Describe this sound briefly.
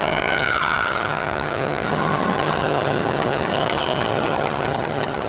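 Sports-hall sound of badminton play: rubber-soled shoes squeaking in short chirps on the wooden court floor, with sharp clicks of rackets hitting the shuttlecock, over a steady echoing babble of voices from the surrounding courts.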